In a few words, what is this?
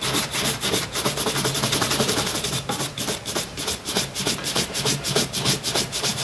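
shoe brush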